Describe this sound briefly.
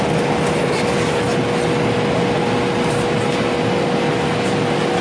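Cabin noise inside an E2 series Shinkansen car: a steady rumble and hum with one constant tone running through it, and a few faint clicks.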